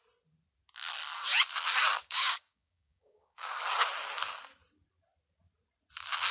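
A zipper being pulled open and closed: four pulls, a long one followed at once by a short one, then two more a couple of seconds apart.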